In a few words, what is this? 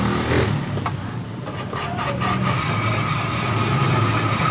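ice shaver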